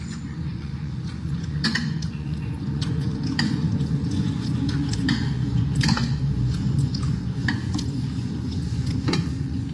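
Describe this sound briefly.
Metal spoon clinking and scraping on a ceramic plate as rice is scooped up, a scattered series of sharp clicks over a steady low hum.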